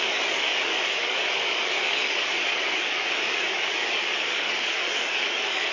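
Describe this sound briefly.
Large football stadium crowd making a dense, steady roar of massed voices and whistling.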